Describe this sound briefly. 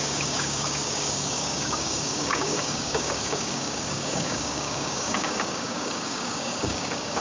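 A boat's motor running steadily: a low hum under a steady hiss of water and wind, with a few small clicks here and there.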